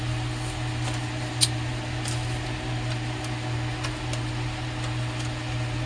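Steady low background hum, with a few faint light clicks, typical of small parts being handled.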